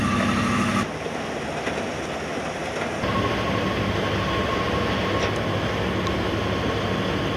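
Steady rumble and hum of warship diesel engines running. The sound changes abruptly about half a second in and again about three seconds in, and from then a steady high whine runs over the rumble.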